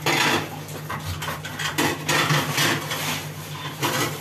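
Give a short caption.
Irregular kitchen clatter of knocks and clinks: a knife striking a wooden cutting board as a raw chicken is cut up, with pans and utensils being handled.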